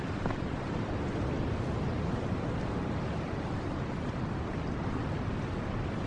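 Steady wash of ocean surf breaking on a beach, an even rushing noise with no distinct wave crashes.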